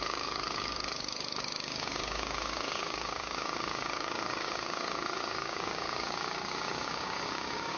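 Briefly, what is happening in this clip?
Single-cylinder four-stroke 270cc Honda engine of a rental go-kart running hard at racing speed, heard from on board the kart. Its pitch rises and falls with the throttle through the corners.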